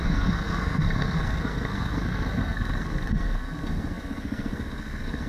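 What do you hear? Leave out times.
Dirt bike engine running at a steady pace on a rough trail, with a few sharp knocks scattered through.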